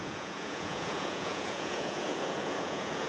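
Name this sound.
ocean surf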